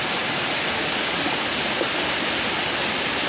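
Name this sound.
waterfall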